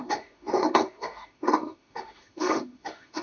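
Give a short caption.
Large steel tailor's scissors cutting through folded fabric backed with buckram.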